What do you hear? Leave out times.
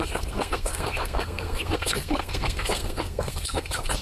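Close-miked chewing and biting of chili-sauced fried skewers: a dense, continuous run of sticky mouth clicks and smacks over a low steady hum.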